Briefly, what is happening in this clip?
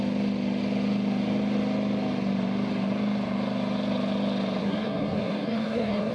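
Chevrolet Silverado's Duramax V8 diesel running flat out under full load, pulling a weight-transfer sled. It gives a loud, steady drone that holds nearly the same pitch throughout.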